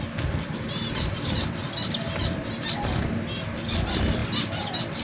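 Caged zebra finches calling, a rapid series of short, nasal chirps repeated throughout, with wing flutters as birds move about the cage.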